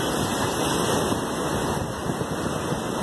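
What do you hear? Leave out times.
Ocean surf breaking and washing up a sandy beach: a continuous rush of water that swells and eases as each wave comes in and draws back.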